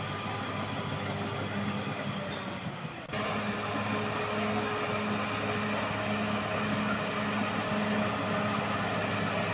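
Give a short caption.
Caterpillar D6R XL crawler dozer's diesel engine running steadily under load as it pushes dirt.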